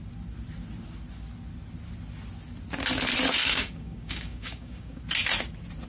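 A deck of tarot cards being shuffled: a loud papery riffle of just under a second about two and a half seconds in, then a shorter burst of card noise near the end.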